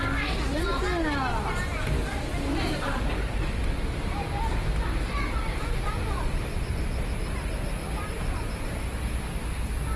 Beitou Library, Taipei City - Soundwalk
walking in the Park, at night, Sony PCM D50 + Soundman OKM II